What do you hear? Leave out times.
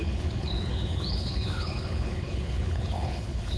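Outdoor forest ambience.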